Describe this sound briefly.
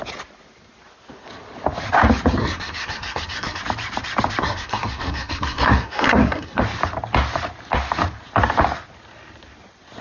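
A rag rubbing quickly back and forth over a plastic lid, scrubbing off solvent-soaked permanent marker, in spurts of strokes with short pauses and a few knocks of the lid against the wooden board under it.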